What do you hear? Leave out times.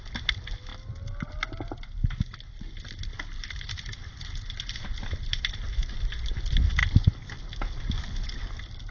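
Underwater ambience: a dense, irregular crackle of many small sharp clicks over a low rumble of moving water.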